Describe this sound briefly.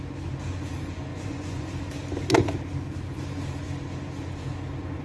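Handling noise from fitting insulated spade connectors onto speaker wire.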